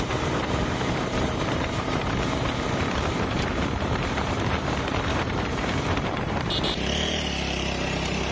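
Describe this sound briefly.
Four-valve single-cylinder motorcycle engine accelerating up through the gears.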